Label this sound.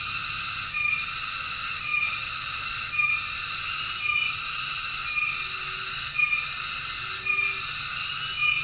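cicada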